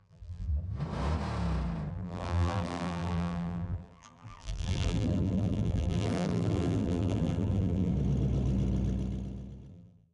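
Electric motors and geared drivetrains of RC rock crawlers whining, their pitch rising and falling with the throttle, while the tyres churn through snow. The sound dips briefly about three and a half seconds in and fades out near the end.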